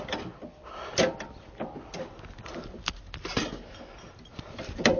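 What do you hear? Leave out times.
Irregular metallic clanks, knocks and rattles of a lawn-tractor lift being worked under the rear wheels of a Husqvarna LT130 lawn tractor.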